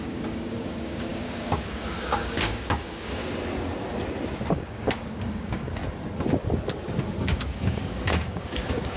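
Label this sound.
footsteps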